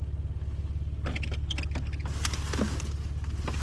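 Plastic garbage bags rustling as they are pulled and shifted inside a wheeled trash bin, in short scratchy bursts from about a second in and more densely near the end, over a steady low rumble.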